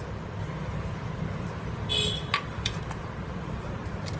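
A few faint, light clicks and ticks as chili powder is spooned onto puffed rice in a steel bowl, over a steady low background hum.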